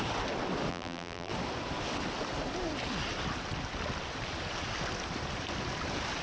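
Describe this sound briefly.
Ocean surf breaking and washing over a rocky reef, with wind buffeting the microphone.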